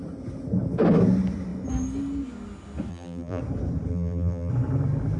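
Hakone Tozan Railway electric train heard from the driver's cab as it pulls away: a short burst of released air about a second in, typical of the brakes letting off. From about four seconds in the traction motors start a low whine that slowly rises in pitch as the train gathers speed.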